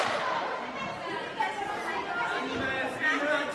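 Overlapping voices calling and chattering in a large sports hall, with a thud just after the start.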